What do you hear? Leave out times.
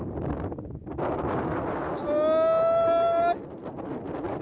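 Wind buffeting the microphone.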